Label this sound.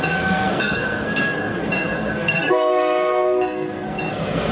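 train horn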